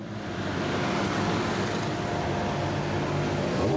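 Ferrari supercar engine running at steady low revs in street traffic, getting gradually louder, with a short rise in revs near the end.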